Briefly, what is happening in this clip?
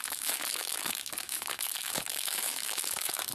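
Bubble wrap and a thin clear plastic bag crinkling as they are unwrapped and handled by hand, in fits with two short pauses.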